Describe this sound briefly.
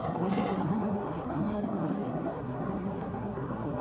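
Airport Railroad (AREX) express train running through a tunnel, heard from inside the train: a steady rumble of wheels on rail.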